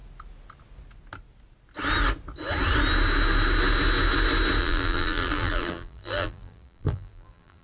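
Cordless drill running at a metal switch cover plate as it is mounted over the jack switches. It gives a short blip, then a steady run of about three and a half seconds that speeds up and winds down, then another short blip.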